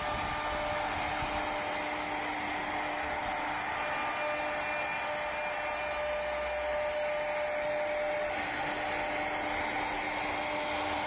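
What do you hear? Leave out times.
CNC router spindle running and cutting wood: a steady, unbroken machine whine over a hiss of cutting noise.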